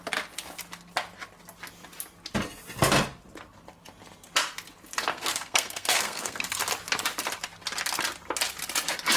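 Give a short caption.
A wooden spatula scrapes and knocks in a nonstick frying pan as diced bacon is stirred, with a plastic packet crinkling.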